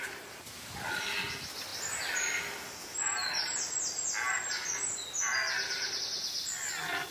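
Red deer stags roaring in the rut, one roar after another about a second apart.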